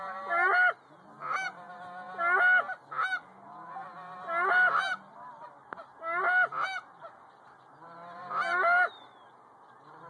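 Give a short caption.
Many loud goose honks in quick clusters of two to four, some overlapping.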